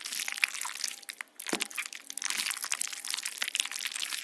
Swirling in alien substance
This sound can be used for different kinds of mass being moved.
alien, glibber, asmr, weird, brain, closeup, porridge